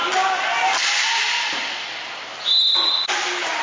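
A referee's whistle, one short steady blast of about half a second near the end, the loudest sound here. Under it, clicks and knocks of hockey sticks, ball and inline skates echo in a large hall, with players' voices calling early on.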